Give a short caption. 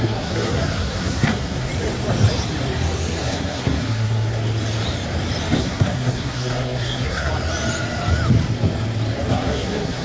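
Electric RC racing buggies running laps on an indoor track, with a few sharp knocks over a steady low hum and background chatter.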